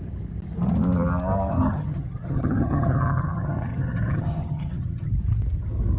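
Lions and a Cape buffalo calling during a kill, growling mixed with bellowing. One long loud call comes about half a second in, and more calls follow a couple of seconds later, over a steady low rumble.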